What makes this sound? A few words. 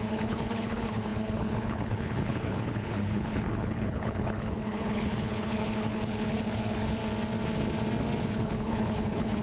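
drone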